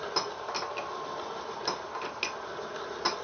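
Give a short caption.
A machine spindle drives a helicoil tapping drill into an aluminium motorcycle crankcase casting, running with a steady hum.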